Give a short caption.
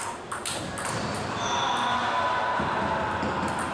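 Table tennis rally: the ball clicking sharply off the paddles and the table in quick back-and-forth.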